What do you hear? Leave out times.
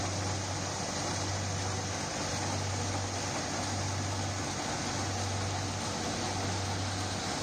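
Kubota PRO 688Q full-feed combine harvester running steadily while cutting and threshing rice.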